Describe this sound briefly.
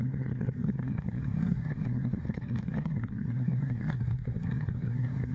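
A vehicle's engine running steadily at a constant pitch while moving, with a continuous drone of road and wind noise.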